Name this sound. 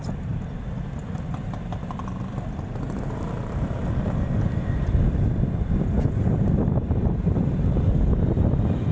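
motorcycle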